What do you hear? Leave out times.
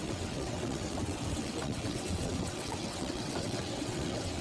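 Narrow-gauge light-railway train running along the line, heard from a carriage window: a steady rumble of wheels on track, with frequent clicks and knocks from the rail joints.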